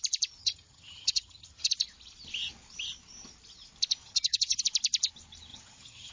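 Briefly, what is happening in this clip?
Bar-winged prinia (ciblek) singing in full, lively form.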